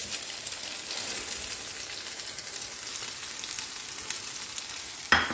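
Egg-dipped bread slices (French toast) frying in oil on a flat griddle pan, a steady crackling sizzle. A single sharp knock sounds near the end.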